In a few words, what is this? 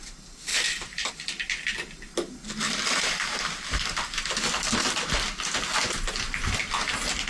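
knocking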